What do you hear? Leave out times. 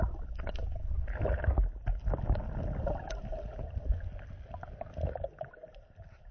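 Underwater sound through a camera held underwater while swimming.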